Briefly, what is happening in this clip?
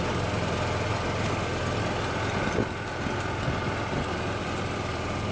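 Golf cart engine running steadily as the cart drives along.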